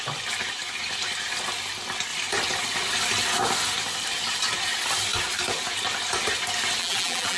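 Marinated beef joint sizzling steadily as it browns in oil in a large stainless-steel pot, with scattered spattering pops. There are a few clicks of metal tongs against the pot as the meat is handled, the sharpest about three seconds in.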